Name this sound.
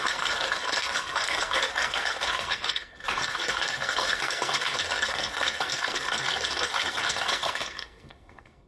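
cocktail shaker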